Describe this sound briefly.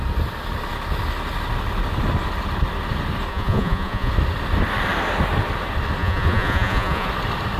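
Wind rushing over the microphone on the move, mixed with the steady running of a semi-truck tractor's diesel engine just ahead.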